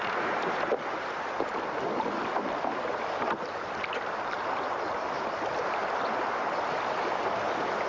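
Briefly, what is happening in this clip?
Steady wash of sea water at the shoreline, with a few faint splashes.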